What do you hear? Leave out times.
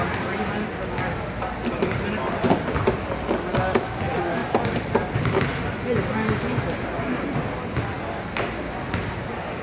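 Indistinct crowd chatter in a gymnasium.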